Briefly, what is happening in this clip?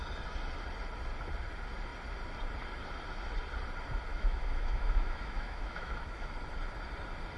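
Rushing whitewater of a river rapid.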